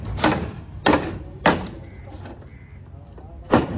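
Hand hammer striking the crash-bent sheet-metal front end of a Toyota Hilux, panel-beating it back into shape: three sharp metallic blows about half a second apart, a pause, then a fourth blow near the end.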